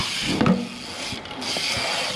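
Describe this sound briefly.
BMX bike rolling on concrete, its rear hub freewheel ticking as the rider coasts, over a steady hiss of tyres and air.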